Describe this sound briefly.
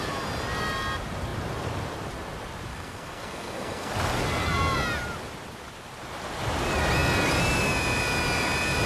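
Heavy rain and rushing floodwater make a loud, dense roar.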